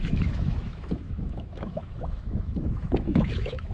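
Wind rumbling on the microphone, with small waves slapping and splashing irregularly against the kayak hull.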